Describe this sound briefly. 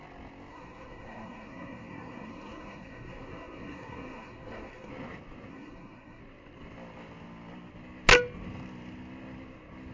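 Dirt bike engine running and revving up and down as it is ridden, with several surges of throttle.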